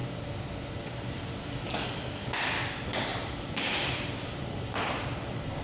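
Shoelaces of a leather lace-up sneaker being pulled and tightened by hand: a faint swish, then four quick swishing rustles, each fading fast, in the second half, over a steady low hum.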